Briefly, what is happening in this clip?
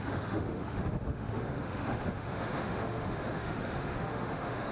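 Loud, steady wind rush on the camera microphone of a moving motorcycle, with the Kawasaki Versys 650's parallel-twin engine running underneath.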